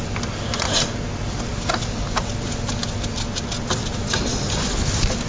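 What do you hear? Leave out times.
Hand tools at work on worm-drive hose clamps: a screwdriver tightening the clamps on a silicone boost hose.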